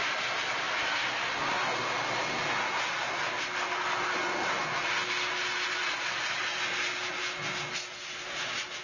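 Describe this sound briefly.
High-velocity dog grooming dryer running steadily, blowing a hiss of air through its hose to blast loose fur out of a dog's coat.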